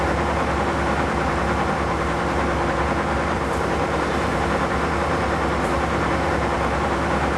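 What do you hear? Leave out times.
Fendt Ideal 7T combine harvester running steadily: an even mechanical hum with constant tones.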